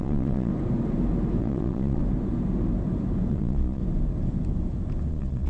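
Steady low rumble of tyre and engine noise heard inside a moving car's cabin, with no change in pace.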